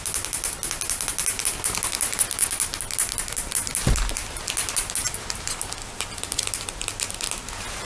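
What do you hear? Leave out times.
A mascara tube handled close to the microphone.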